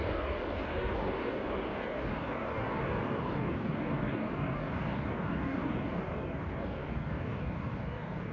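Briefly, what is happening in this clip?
Airbus A320-214 jet airliner's CFM56-5B turbofans at takeoff thrust through the takeoff roll, liftoff and climb-out.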